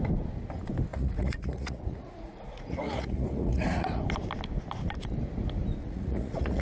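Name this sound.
footsteps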